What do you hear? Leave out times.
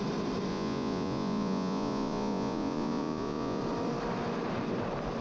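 Aprilia Tuono V4 1100 Factory's V4 engine with an Akrapovic exhaust, running under way at fairly steady revs, its pitch rising and falling gently, with wind noise.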